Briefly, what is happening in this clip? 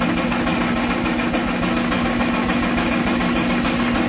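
Frick 8x10 steam traction engine running steadily while driving a sawmill, with a steady hum and fast, even beats.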